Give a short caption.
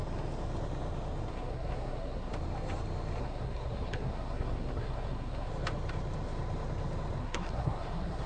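Steady low rumble of a bus's engine and road noise, heard from inside the passenger cabin, with a few light clicks or rattles.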